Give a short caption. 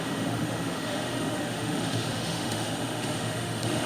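Steady low hum of background room noise.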